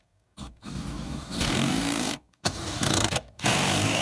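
Cordless drill with a socket running in three short bursts, tightening the bolts that hold a truck seat to the floor; each burst cuts off abruptly.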